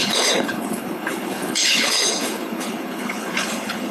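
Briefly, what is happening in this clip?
Upturned metal dog bowl clanking and scraping on a concrete floor as a puppy noses and pushes it, in several short bursts.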